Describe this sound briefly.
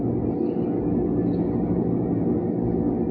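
Steady low machine drone.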